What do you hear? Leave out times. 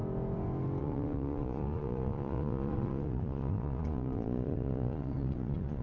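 2019 Acura TLX A-Spec's V6 under hard acceleration in Sport Plus mode, heard from inside the cabin.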